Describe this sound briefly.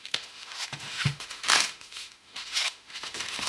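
Plastic food packaging crinkling and rustling as groceries are handled: clear plastic trays of shiitake mushrooms and tomatoes, and a plastic bag of seasoned fried tofu pouches.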